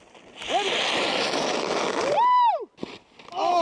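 Snowboard sliding and scraping over icy snow, a loud hiss that cuts off suddenly just before three seconds in, with a short shout over it. Laughter starts near the end.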